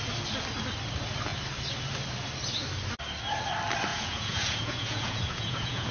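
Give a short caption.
Chickens and other birds calling in short chirps and clucks, scattered through, over a steady low rumble and a faint steady high tone.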